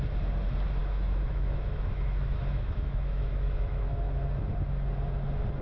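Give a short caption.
Motorboat engine running steadily at cruising speed, with a steady rush of wind and water as the hull planes along.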